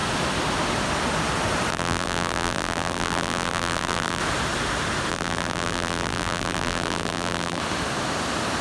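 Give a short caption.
Ocean surf washing up a sandy beach.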